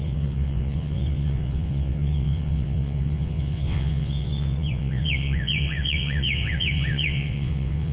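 A small bird sings a run of about seven clear, falling whistled notes, roughly three a second, a little past the middle, over a steady low outdoor rumble.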